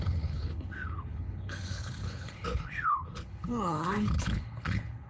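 A ginger domestic cat purring right up against the microphone, a low steady rumble, with rustling as its fur brushes the camera. There are two short high squeaks and a brief wavering voice-like sound about four seconds in.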